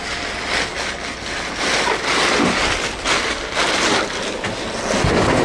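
Black plastic garbage bag rustling and crinkling as it is handled, in several swells, with a louder thump near the end.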